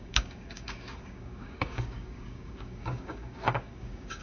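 Clicks and light knocks from a Tandy 102's main circuit board and its plastic parts being handled and turned over on a bench mat. About six of them, irregular, the sharpest about half a second in.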